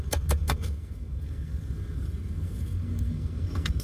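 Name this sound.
cleaver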